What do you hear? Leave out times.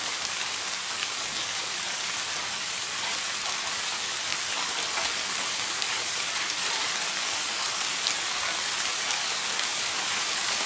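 Steady rain falling, an even hiss with scattered faint ticks of individual drops.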